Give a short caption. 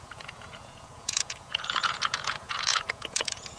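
Pearls clicking against one another as they are picked one by one from an opened freshwater mussel and dropped onto a handful of pearls: sharp, irregular clicks.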